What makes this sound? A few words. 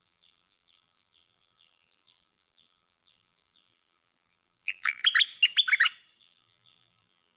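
bulbul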